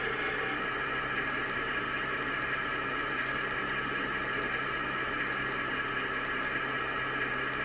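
An HO-scale Athearn GP-38 model locomotive's DCC sound decoder playing a steady diesel engine idle through its small on-board speaker. Near the end a sudden loud hiss cuts in for about a second.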